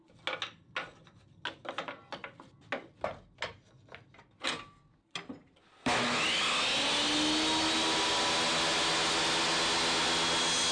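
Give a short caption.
Benchtop table saw cutting pallet wood. Wood knocks about on the saw table.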